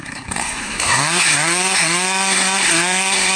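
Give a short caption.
Husqvarna 395 XP two-stroke chainsaw cutting rubber-tree logs.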